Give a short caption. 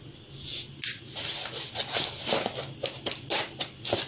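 Plastic shipping packaging crinkling and rustling as a parcel is handled and cut open with a knife, with scattered sharp crackles and taps.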